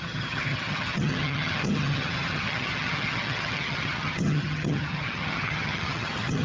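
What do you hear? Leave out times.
Fireworks display.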